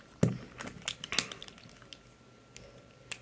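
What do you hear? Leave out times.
Scattered small plastic clicks and taps from a Gans 356 Air speedcube as its centre piece is pressed and fiddled back into place.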